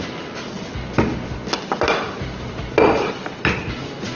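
Rolling pin knocking and clacking against the pastry board while puff pastry is rolled out: about five short, sharp knocks at irregular intervals, the loudest about three seconds in.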